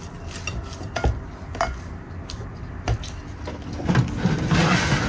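Cooking utensils and dishes handled: a few separate light knocks and clinks, then a longer, louder scraping rustle about four seconds in.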